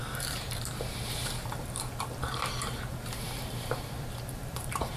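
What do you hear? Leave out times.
A person biting and chewing crispy fried chicken wings, with scattered sharp crunches.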